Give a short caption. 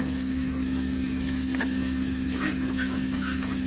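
Domestic ducks giving short quacks now and then while feeding at a water tub, over a steady high hiss and a low hum.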